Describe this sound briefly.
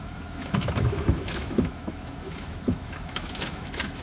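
A cloth rubbed over a refrigerator's glass shelf.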